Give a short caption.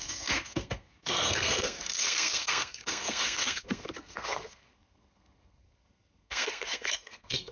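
Close-up household handling sounds in quick succession.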